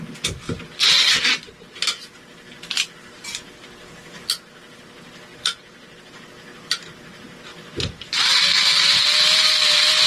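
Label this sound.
power drill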